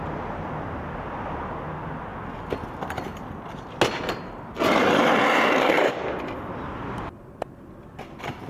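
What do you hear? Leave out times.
Stunt scooter on a concrete bank.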